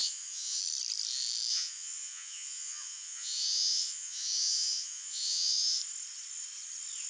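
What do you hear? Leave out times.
Wild animal chorus.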